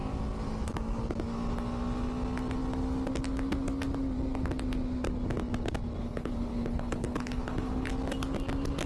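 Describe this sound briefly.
BMW G 310 GS single-cylinder engine running under way, heard from the rider's seat, with wind rumble on the microphone.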